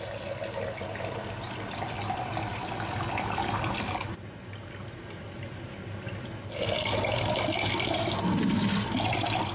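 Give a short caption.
Water pouring and splashing into a stainless-steel sink as lentils are rinsed in a drinking glass and the water tipped off through them.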